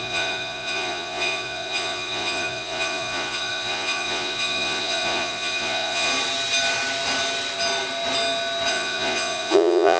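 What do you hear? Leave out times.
K-36 narrow-gauge 2-8-2 steam locomotive No. 487 drifting slowly in and coming to a stop.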